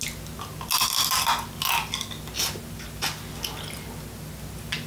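Eating crab legs by hand: a run of crackling clicks about a second in as the shell is worked apart, then softer, scattered wet chewing sounds.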